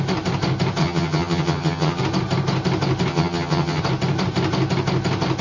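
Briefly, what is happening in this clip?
CNY computerized embroidery machine stitching out a design at steady speed: a rapid, even clatter of needle strokes over the motor's hum. The machine runs smoothly on its test stitch-out after repair.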